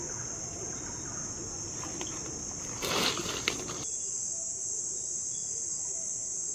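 Steady, high-pitched chorus of insects, a continuous drone. A brief noise cuts in about two and a half seconds in.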